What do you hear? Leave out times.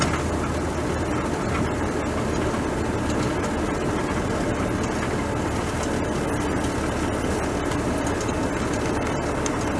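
Car driving along: steady engine and tyre noise with a continuous low hum.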